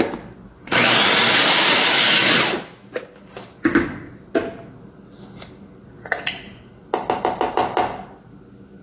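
Electric mini food chopper running for about two seconds as it minces garlic cloves. Then come a few plastic clunks as the motor top is taken off, and the chopper blade is tapped against the bowl about seven times in quick succession to knock the minced garlic off.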